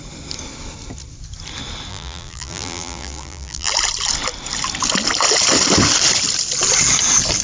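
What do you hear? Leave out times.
Water splashing and trickling at the side of a kayak as a hooked small shark is brought in, in bursts with scattered knocks and clicks.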